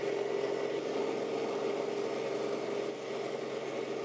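Robinson R44 Raven II helicopter's Lycoming IO-540 engine and rotors running steadily, heard from inside the cabin during a landing. The steady hum dips slightly about three seconds in.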